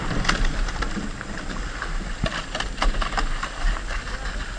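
Racing eight gliding with the crew easing off after the finish sprint: water rushing and splashing around the hull and oar blades, with scattered light knocks at irregular times and wind rumbling on the microphone.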